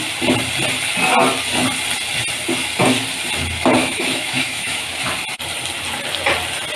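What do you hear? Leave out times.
Metal spatula scraping and knocking irregularly against a metal kadai as chopped vegetables are stirred, with a steady sizzle of the vegetables sautéing in oil underneath.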